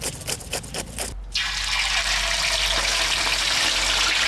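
Scales being scraped off a whole raw fish in short, rasping strokes, about four a second. About one and a half seconds in, this cuts to hot oil sizzling steadily around a whole fish frying in a wok.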